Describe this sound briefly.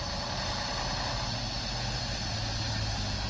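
Vintage road vehicles running slowly along a road: a steam traction engine towing a living van, with a vintage single-deck bus following.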